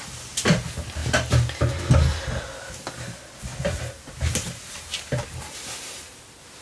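Hardcover art books being handled and swapped: a string of knocks and rustles, the loudest about two seconds in, quietening near the end.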